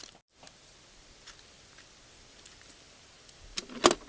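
Light handling noises with scattered faint clicks, then one sharp click about four seconds in, as a solar panel cable and its connector are handled and plugged into a portable power station.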